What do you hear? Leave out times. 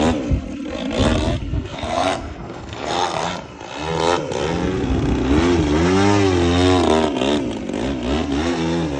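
Radio-controlled aerobatic model airplane flying 3D manoeuvres, its motor and propeller rising and falling in pitch again and again.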